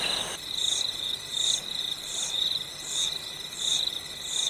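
Insects, cricket-like, trilling steadily at a high pitch, with a second, higher chirp repeating about every three-quarters of a second.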